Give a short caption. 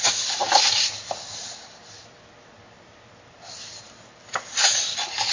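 Two pages of a softcover colouring book being turned, paper rustling and flapping as each sheet is lifted over and laid flat.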